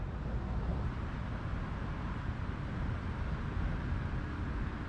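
Steady traffic noise from an interstate highway bridge: an even rumble and hiss with no separate events.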